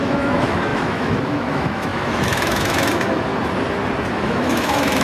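Track-laying machinery runs with a steady fast rattle. Twice, about two seconds in and again near the end, a power wrench driving rail fastening bolts into the concrete sleepers cuts in with a brief hammering burst.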